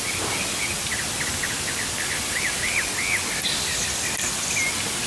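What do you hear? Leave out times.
A songbird singing faintly: a long run of quick, repeated slurred notes.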